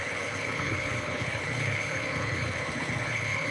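Electric hand mixer running steadily, its beaters working a thick cooked choux (churro) dough, which is being beaten to cool it before the eggs are added.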